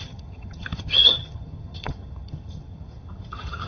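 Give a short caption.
Pet budgerigars giving a few short chirps and squawks.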